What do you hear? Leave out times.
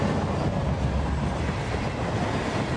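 Freight cars of a long train rolling past at speed: a steady rumble and rush of steel wheels on rail, with scattered clicks from the wheels over the track.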